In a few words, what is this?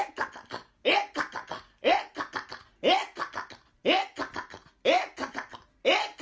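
woman's voice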